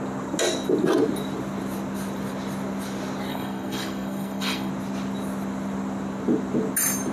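Metal clinks and knocks of engine main bearing caps being handled and set over the crankshaft in the block: a few sharp clinks about half a second in, and the loudest one near the end, over a steady low hum.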